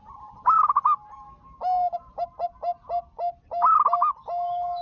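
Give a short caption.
Dove singing: six repeated cooing phrases, each opening with a few loud notes and running into a quick series of short lower coos, with a steady whistle-like tone between the phrases.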